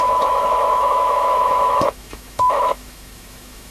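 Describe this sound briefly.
A steady 1 kHz test tone with hiss from the FM CB radio's loudspeaker, a weak signal-generator signal being received during receiver sensitivity alignment. The tone and hiss cut out and come back several times.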